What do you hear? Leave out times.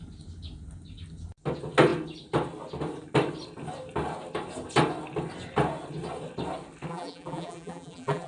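Hand-lever well pump being worked.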